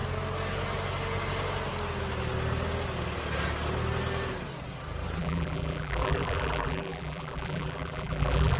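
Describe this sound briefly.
Diesel engine of a Merlo telehandler carrying a Spedo Fruipick olive-tree shaker, running and changing revs as it manoeuvres.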